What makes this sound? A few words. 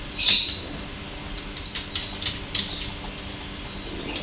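marmoset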